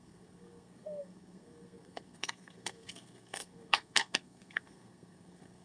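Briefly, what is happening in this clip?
Short, crisp crackles and clicks of paper and packaging being handled.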